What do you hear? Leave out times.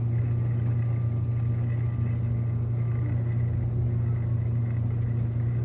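Komatsu PC600LC-8 excavator's six-cylinder turbo-diesel engine idling, a steady low drone that holds even throughout.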